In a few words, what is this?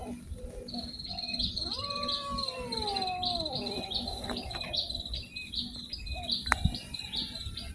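cat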